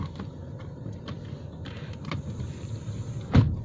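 Low, steady rumble of a car's engine and tyres heard from inside the cabin as the car creeps along, with a few light knocks and one sharp thump about three and a half seconds in.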